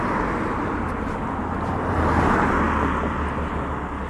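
A car passing on the road, its engine and tyre noise swelling to a peak a little past halfway and then fading.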